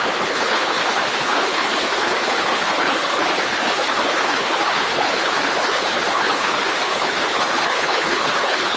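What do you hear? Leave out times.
Shallow stream running over rocks, a steady rush of water.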